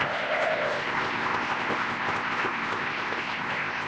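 Audience applauding steadily in a hall, heard on an old cassette recording with the top end dulled.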